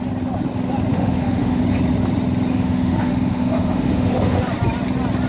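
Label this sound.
boat engine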